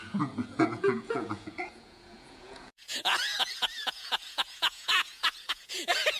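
Short bursts of laughing and snickering, then after a sudden cut a brighter run of repeated laughs, about three a second, that stops abruptly near the end.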